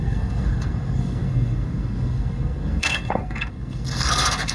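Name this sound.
pot lid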